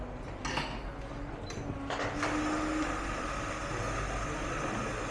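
Espresso machine running: a low hum that climbs slightly in pitch for a couple of seconds, a higher steady tone that comes in about one and a half seconds in, and a few sharp clicks.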